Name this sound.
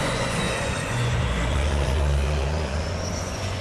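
truck engine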